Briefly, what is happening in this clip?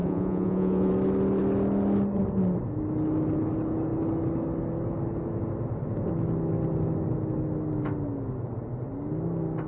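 Ford Focus ST track car's engine heard from inside the cabin on track. Its note climbs steadily under acceleration and is loudest at the top of each pull.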